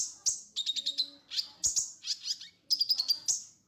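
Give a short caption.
A kolibri ninja (konin) sunbird singing loudly and without pause: fast, high chirping trills and rapid strings of notes.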